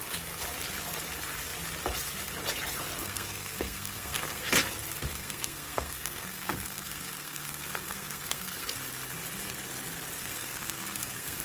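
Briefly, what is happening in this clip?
Thick banana and jaggery halwa paste sizzling faintly in ghee in a pan as it is stirred with a wooden spatula, with a scattering of soft scrapes and taps.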